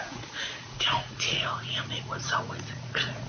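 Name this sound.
whisper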